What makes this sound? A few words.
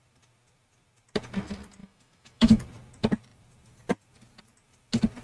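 computer keyboard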